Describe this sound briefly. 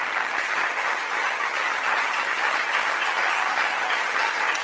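A live audience applauding at length, with scattered shouts and voices in the crowd.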